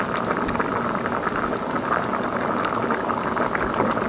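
Pot of beans boiling in water on a camp stove burner: a steady bubbling with many small pops.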